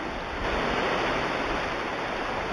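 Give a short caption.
Recorded ocean surf.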